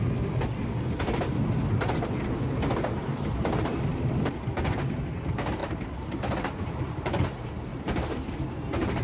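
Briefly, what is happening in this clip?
Narrow-gauge railway carriage running along the track, heard from inside.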